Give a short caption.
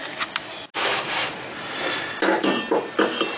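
Hand tools clinking and knocking on steel: a half-inch drive ratchet set against a mower deck's belt idler arm and pulleys.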